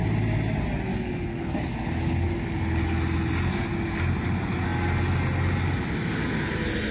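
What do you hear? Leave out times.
Massey Ferguson 260 tractor's three-cylinder diesel engine running while it hauls a trolley heaped with sand through soft ground, its engine speed rising and falling. A couple of sharp knocks stand out.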